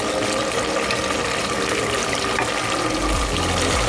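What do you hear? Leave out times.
Wooden spatula stirring a wet, gravy-laden potato and cluster-bean curry in an open aluminium pressure cooker.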